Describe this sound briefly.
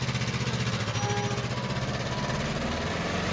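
Honda GL1000 Gold Wing's flat-four engine pulling away, its note rising and falling as it is revved through the gears.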